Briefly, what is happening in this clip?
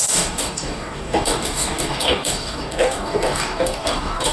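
Dog eating dry kibble from a stainless steel bowl: irregular crunches and clicks of kibble against the metal.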